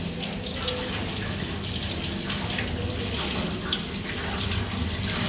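Tap water running steadily into a stainless steel sink and colander as raw chicken is rinsed under the stream, with irregular splashes as the hands turn the meat.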